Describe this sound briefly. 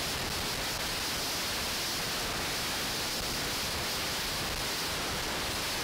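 Loud, steady wind noise on the microphone of a motorcycle cruising at highway speed: an even hiss with no engine note standing out.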